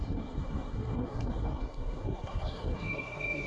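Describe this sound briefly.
Wind buffeting the microphone and road rumble from an electric bike riding along a city street.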